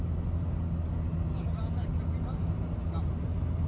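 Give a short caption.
Steady low engine and road drone heard from inside a moving vehicle travelling at an even speed.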